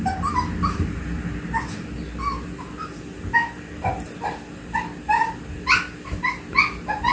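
A small dog whimpering in short, high-pitched whines, faint at first and coming more often from about three and a half seconds in.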